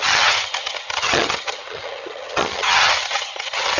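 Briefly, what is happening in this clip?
Weco Pyrock fireworks battery firing.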